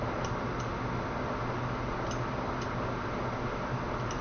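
Computer mouse buttons clicking: a few short sharp clicks, mostly in quick pairs, over a faint steady low hum.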